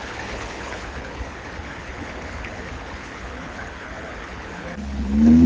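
Steady rush of river water. About five seconds in, a Maruti Suzuki Gypsy 4x4's engine comes in loud and revs up and down as it drives through.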